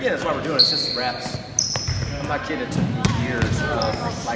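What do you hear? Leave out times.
Volleyballs being set and bouncing on a hardwood gym floor, with scattered knocks and short high squeaks from athletic shoes on the court, among overlapping voices in a large gymnasium.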